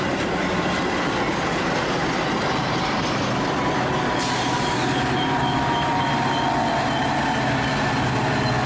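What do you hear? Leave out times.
Metra bilevel commuter train rolling past and braking, wheels and brakes squealing with falling tones as it slows and a high brake squeal shortly before it stops.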